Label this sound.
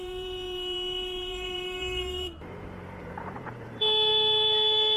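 vehicle horn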